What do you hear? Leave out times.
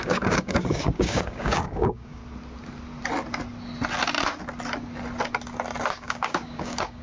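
Cardboard Funko Pop box and its clear plastic insert being handled and opened.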